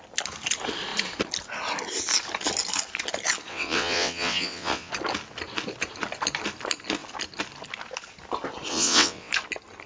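Close-miked eating sounds: wet chewing and lip smacking through mouthfuls of creamy pasta and sausage, with noodles being slurped near the end.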